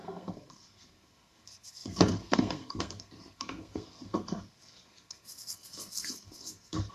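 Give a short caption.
Toothbrush bristles scrubbing a small hard black piece, in stretches of faint scratchy rubbing, with a few louder knocks and clatters from handling the piece and the plastic cup.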